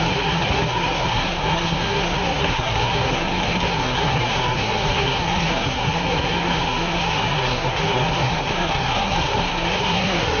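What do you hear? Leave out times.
Engines of a Skater 368 Supercat racing catamaran running steadily at racing speed, heard from inside the cockpit, with a steady rush of wind and water over the hull.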